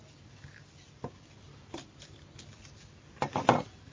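Scattered light knocks and scrapes of a hand scooping chopped herbs and shallots off a wooden chopping board into a clay mortar, with a louder clatter of knocks about three and a half seconds in.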